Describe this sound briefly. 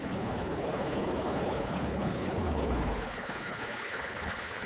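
Steady rumbling mechanical noise.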